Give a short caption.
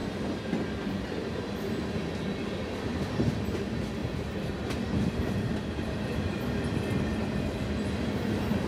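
Freight train cars rolling past at trackside: steel wheels clattering and clacking over the rails in a continuous rumble as tank cars, covered hoppers and gondolas go by. Late on, a single sharp click comes with a brief drop in level before the clatter builds again.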